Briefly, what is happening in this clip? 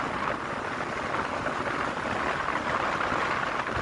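Steady wind and road noise from a moving vehicle.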